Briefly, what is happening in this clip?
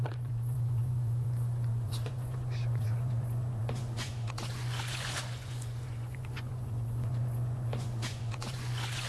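Footsteps crunching and brushing through leafy forest undergrowth: scattered snaps and crackles.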